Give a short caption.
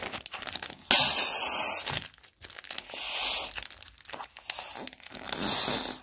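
Plastic bag of foam crinkling as it is squeezed by hand, with three loud spluttering squirts as foam is forced out of its tip into a bowl of liquid slime glue.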